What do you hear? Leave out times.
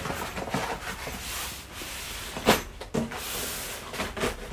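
Coltac Cordura shooting mat rustling as it is folded up and lifted off a steel table, with a few sharp knocks and clicks among the rustling.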